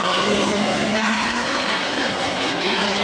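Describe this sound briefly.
World Superbike 1000cc racing motorcycles accelerating hard past one after another, each engine's pitch rising in repeated sweeps broken by quick upshifts.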